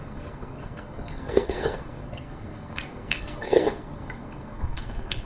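Close-miked eating of borscht: chewing and slurping soup from a wooden spoon, with light clicks of the spoon against the bowl. The loudest slurp or mouthful comes about a second before the end.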